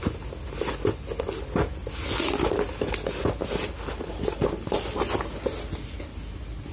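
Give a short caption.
Hands handling and turning a tape-wrapped cardboard parcel: irregular rustles, scrapes and sharp taps of the cardboard.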